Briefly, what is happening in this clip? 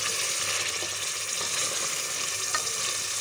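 Boiled potato slices and eggs sizzling steadily in oily red masala in a metal pot, stirred now and then with a spoon: the frying-down (bhuna) stage of a potato-and-egg curry.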